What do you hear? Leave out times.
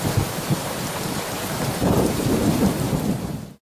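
Thunderstorm.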